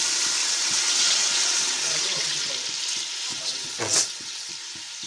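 Water poured into a pot of frying tomato and onion stew base, sizzling as it hits the hot oil and dying down over about three seconds. A single knock about four seconds in, then a fainter sizzle with small pops.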